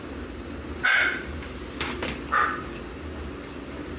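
A dog barking twice: a sharp bark about a second in and a weaker one past the middle, with a couple of light clicks between them.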